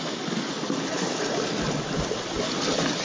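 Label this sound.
waves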